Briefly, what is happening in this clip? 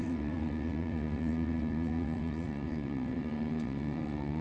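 Cabin noise of an Airbus A320-232 in the climb, heard from inside the cabin: the steady rush of air and the drone of its IAE V2500 turbofan engines, with a strong steady hum.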